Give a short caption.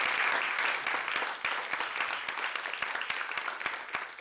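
Theatre audience applauding after a live piano trio performance.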